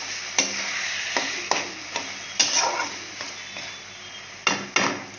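Metal spatula stirring and scraping a thick mix of taro stems and fried hilsa fish head in a metal kadai, knocking against the pan about seven times at uneven intervals, the loudest knocks about two and a half and four and a half seconds in, over a low sizzle that dies down.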